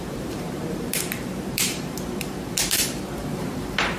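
Small hard 3D-printed resin model parts clicking and tapping as they are handled and set down on a cutting mat: about six sharp clicks, three of them in quick succession near the end.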